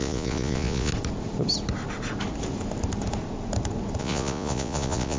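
Quick runs of light clicks and taps at a computer: one run of about a second just after the start, and a longer one in the second half.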